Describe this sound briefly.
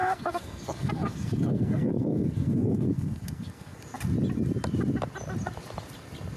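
Chickens clucking as they forage.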